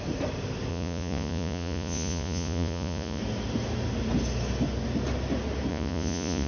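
Class S11 express train running, heard from an open carriage window: a steady low rumble of wheels on track with some clatter. Brief high-pitched wheel squeals come twice, about two seconds in and again near the end.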